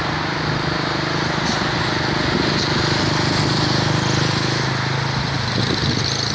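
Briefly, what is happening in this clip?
Road traffic from the city below.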